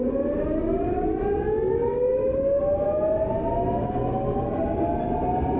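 GEC Alsthom GTO-VVVF traction inverter of a Seoul Line 8 8000-series train whining as the train accelerates. A steady whine turns at the start into several stacked tones that glide steadily upward in pitch, over rumbling rail noise.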